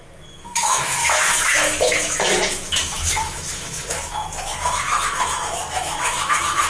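Manual toothbrush scrubbing teeth in quick, repeated back-and-forth strokes, starting about a second in.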